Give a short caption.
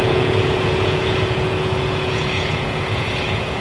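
Red Deutsche Bahn V 90-family diesel shunting locomotive running light past at close range.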